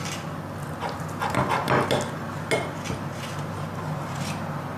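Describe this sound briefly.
A table knife slicing a beef embutido roll on a ceramic plate, its blade clicking and scraping against the plate in scattered light knocks.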